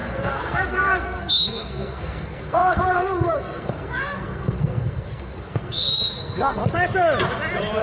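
A football kicked hard, a sharp thud near the middle, with lighter ball thuds before and after it, amid players' shouts on the pitch. Two short referee's whistle blasts, about one and a half seconds in and again at about six seconds.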